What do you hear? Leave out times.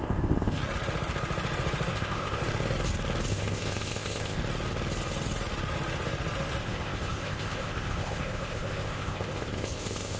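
Modified Coleman BT200X mini bike's engine running steadily under way.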